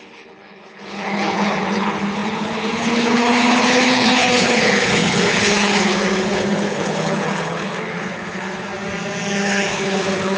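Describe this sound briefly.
A pack of mini stock race cars' four-cylinder engines running at speed around the oval, several engines overlapping.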